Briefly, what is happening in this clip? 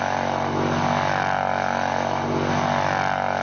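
ATV engine running steadily as the quad spins tight circles on ice.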